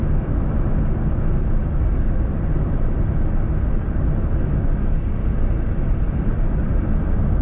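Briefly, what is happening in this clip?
Car driving at a steady pace, a continuous low rumble of road and engine noise that does not change.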